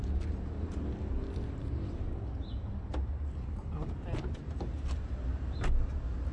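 A car's rear door being opened by its handle: several short clicks from the handle and latch, and a sharp knock about five and a half seconds in, the loudest sound here. A steady low rumble runs underneath.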